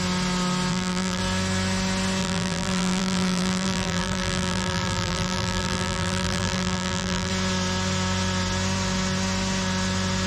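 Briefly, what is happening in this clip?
High-pressure sewer-jetting nozzle blasting water jets inside a drain pipe at a manhole: a loud, steady spray hiss over an even droning hum.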